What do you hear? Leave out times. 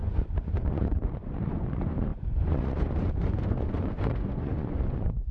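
Loud wind noise buffeting a helmet camera's microphone during parachute flight under canopy, rising and falling in gusts.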